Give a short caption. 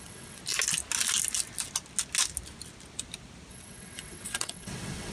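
Support material being picked and snapped off a freshly 3D-printed black PETG knob by hand.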